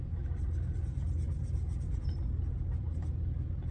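A marker coloring in small printed icons on a paper tracker sheet, over a steady low hum.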